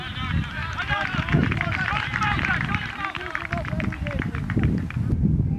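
Players and spectators shouting, many voices overlapping, over a low rumble of wind on the microphone; the higher sounds drop out sharply near the end.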